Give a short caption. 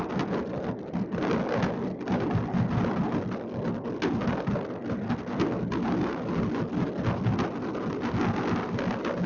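Many fireworks going off at once across a city, heard from a distance: a dense, unbroken mass of bangs and crackles running together.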